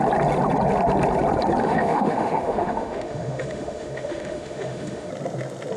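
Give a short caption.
Scuba regulator exhaust bubbles gurgling, heard underwater, rising and falling in two long swells as a diver breathes out.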